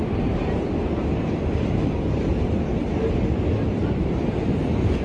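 Vintage New York City subway car running on the track, heard from inside the car: a loud, steady rumble of wheels and car body with no letup.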